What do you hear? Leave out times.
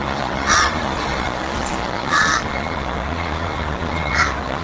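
Crow cawing.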